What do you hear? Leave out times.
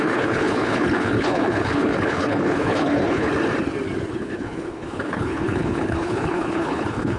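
Skip loader truck's engine running under load to drive the hydraulic arms as they lower a steel skip bin.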